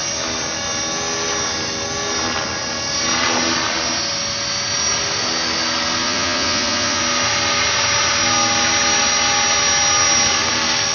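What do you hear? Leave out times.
Electric radio-controlled helicopter in flight: the motor's steady high whine and the rotor's buzz, the pitch sweeping up and down several times as it manoeuvres.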